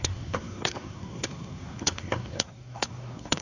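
A jump rope slapping the ground again and again as it is swung and jumped: about ten sharp slaps, unevenly spaced, some coming in quick succession.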